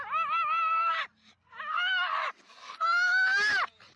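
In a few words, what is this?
dog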